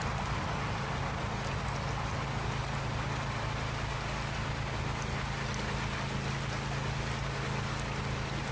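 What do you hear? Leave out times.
Steady running water from a garden pond, with a low steady hum underneath.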